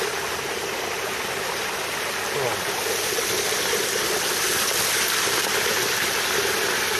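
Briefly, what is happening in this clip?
Mountain stream running: a steady hiss of water that grows slightly louder.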